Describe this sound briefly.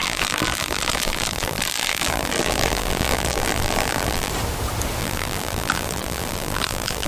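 Plastic food packaging crinkling and rustling as it is handled, in irregular bursts.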